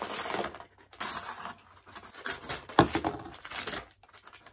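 Paper takeaway food bag rustling and crinkling as it is handled and emptied, with a single louder knock, something set down on the table, a little past halfway.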